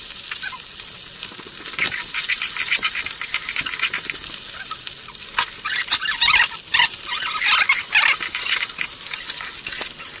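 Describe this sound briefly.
Small fish frying in hot oil in a karahi: a steady sizzle.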